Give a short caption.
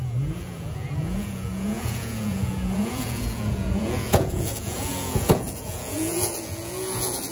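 Nissan 300ZX twin-turbo V6 being revved over and over.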